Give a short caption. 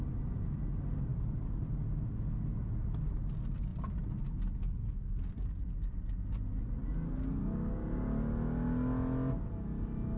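BMW F80 M3's twin-turbo inline-six heard from inside the cabin, accelerating hard over road noise.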